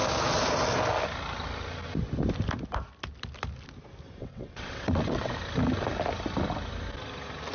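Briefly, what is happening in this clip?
Car tyre rolling over objects laid on asphalt and crushing them: a series of separate crunches, cracks and crackles.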